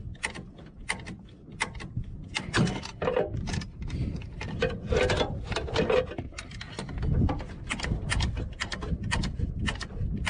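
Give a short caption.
Hand tools on a garden tractor's belt pulleys and idler: irregular sharp metallic clicks and knocks in quick runs.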